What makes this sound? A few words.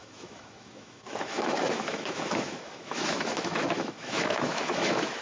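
plastic sheet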